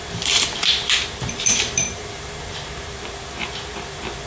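Small steel parts clinking as they are handled: a few light metallic clinks and taps in the first two seconds, one ringing briefly, as the next cylinder stud for the two-stroke engine's top end is picked up. After that only faint handling ticks.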